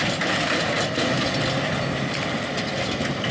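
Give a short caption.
John Deere 7250 self-propelled forage harvester running steadily while chopping corn, a constant engine hum with a low drone.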